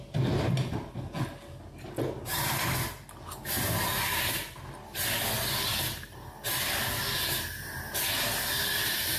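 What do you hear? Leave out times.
Close-up eating sounds: chewing and mouth smacking on sticky rice cake and mango in irregular short bursts, with a few sharp clinks and knocks of a metal spoon on a plate.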